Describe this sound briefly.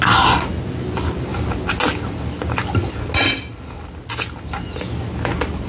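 Metal fork and knife clinking and scraping against a plate as leftover spaghetti is gathered up, in scattered sharp knocks with irregular gaps.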